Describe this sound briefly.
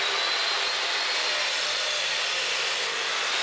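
Steady loud rushing noise of a running fan or air blower, with a faint high whine wavering slightly above it.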